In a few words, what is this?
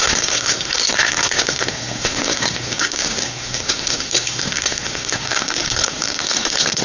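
packaging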